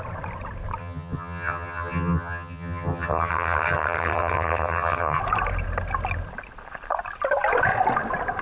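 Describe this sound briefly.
Muffled underwater noise picked up by a camera held under the sea: water moving and sloshing with a swimmer's strokes, broken by irregular knocks.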